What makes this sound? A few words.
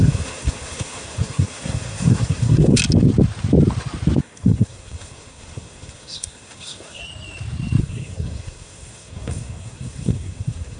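hatchet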